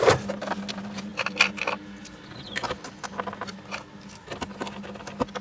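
Small clicks, taps and scratchy rustles of wiring, connectors and plastic dash trim being handled and pushed back into a car dashboard, over a faint steady hum.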